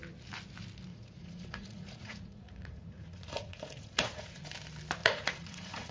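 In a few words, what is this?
rooster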